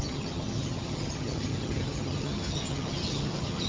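Caged birds chirping faintly over a steady low rumble of street noise, the chirping getting busier near the end.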